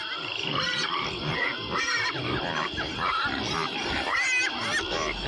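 A night chorus of frogs and insects, with louder animal calls over it. The calls are strongest about two seconds in and again just past four seconds.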